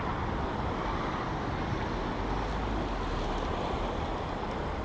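Steady rush of wind buffeting the microphone over the low rumble of surf on a beach, with a stronger gust a little before the end.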